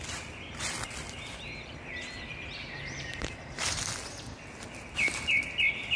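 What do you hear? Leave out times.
Northern mockingbird singing: runs of short, quickly repeated notes, each figure given several times over before it switches to the next. Brief bursts of noise cut in now and then.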